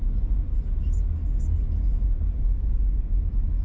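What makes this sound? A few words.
car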